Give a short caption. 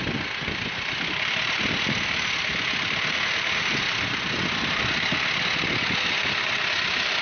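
Diesel engines of a farm tractor and a telehandler running steadily.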